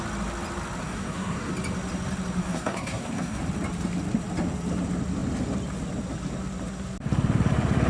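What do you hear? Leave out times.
Truck diesel engines working through deep mud.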